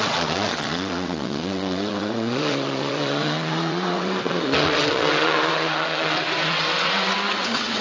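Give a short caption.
Rally car engines at full throttle in a run of short clips, the pitch climbing and dropping again and again with gear changes and lifts.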